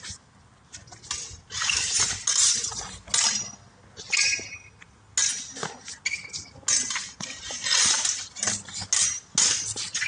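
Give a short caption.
Heavy steel training sabres clashing blade on blade: quick flurries of sharp, ringing metallic clinks, separated by short pauses between exchanges.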